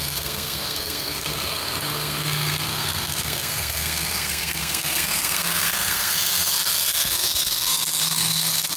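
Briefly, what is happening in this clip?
Small electric model train running round a tabletop track: a steady rattling hiss of wheels on the rails with a low motor hum that comes and goes, slowly getting louder and softer as the train circles the loop.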